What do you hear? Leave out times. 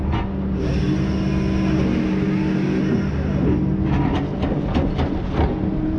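Log loader's diesel engine running under load with a steady hydraulic whine as the grapple works logs.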